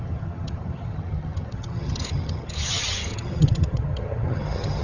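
Large-arbor fly reel's drag clicking in irregular spurts as a hooked fish pulls line off, with a short hiss about two and a half seconds in and a low rumble of wind or handling underneath.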